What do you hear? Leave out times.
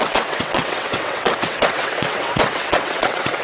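Fireworks finale barrage.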